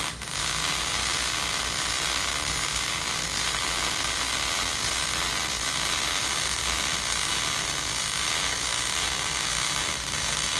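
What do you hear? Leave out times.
Gas-shielded MIG welding arc burning steadily as a fillet bead is run.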